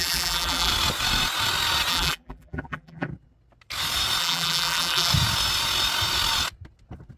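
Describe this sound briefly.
Cordless drill spinning a wire wheel brush against a cast copper coin clamped in a bench vise, scrubbing the scale off its face.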